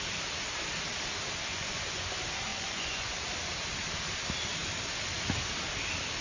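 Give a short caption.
Waterfall pouring over a rock ledge into a pool: a steady rushing hiss of falling water.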